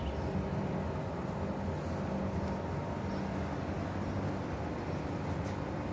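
Steady low hum and rumble from rooftop air-conditioner outdoor units running, with faint steady tones over it.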